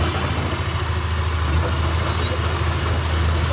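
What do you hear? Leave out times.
Komatsu D31P bulldozer's diesel engine running steadily under load as the blade pushes dirt, a constant low drone heard close up from the operator's seat.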